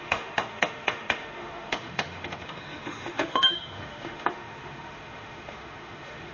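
Sharp metal-on-metal taps on the Kubota B6001 tractor's transmission shift cover, a quick run of about four a second, then scattered clinks and rattles as the cover is worked loose and lifted off.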